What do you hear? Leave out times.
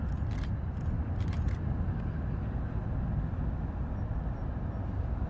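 CSX freight train led by two GE ES40DC diesel-electric locomotives approaching and passing.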